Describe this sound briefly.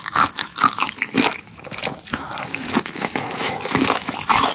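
Close-miked crunching and chewing of crispy, air-fried fried chicken dusted with seasoning powder, crackling bites and chews throughout.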